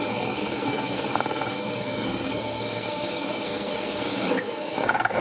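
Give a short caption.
A drill press running and cutting a hole through an aluminium timing belt pulley with coolant, a steady motor whine with several held tones.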